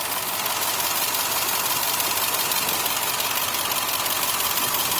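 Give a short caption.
The diesel engine of a 1999 International digger truck idling steadily, heard up close in the open engine bay.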